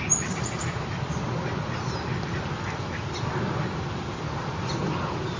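Ducks quacking now and then over steady outdoor background noise.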